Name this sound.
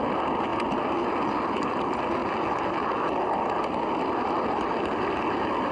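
model train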